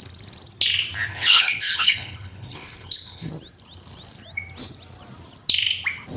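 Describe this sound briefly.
Cucak keling bird singing.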